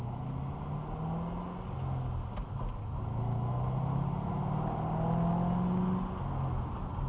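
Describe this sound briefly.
2006 Ford Mustang GT's 4.6-litre V8, heard from inside the cabin through a Pypes off-road X-pipe and Magnaflow axle-back mufflers. It idles.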